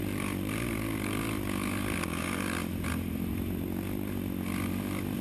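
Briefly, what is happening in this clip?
Race quad engine running hard on a dirt track, its pitch rising and falling as the rider works the throttle and gears.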